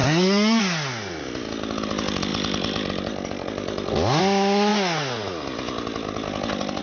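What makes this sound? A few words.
chainsaw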